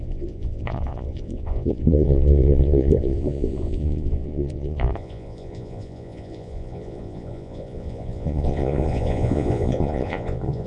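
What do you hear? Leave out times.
Underwater sound of a scuba diver's breathing through the regulator.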